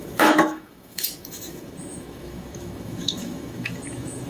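One sharp chop about half a second in, as the blade of a competition chopper knife strikes down through a lid into a wooden board, followed about a second in by a couple of light clicks.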